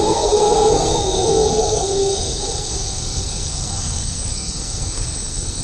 Soundscapes > Nature
Howler monkeys in the forests of South Pacific Costa Rica.